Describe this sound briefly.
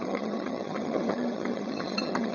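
Two kittens lapping liquid from a small glass bowl, with faint, irregular clinks of a metal collar tag and bell knocking against the glass.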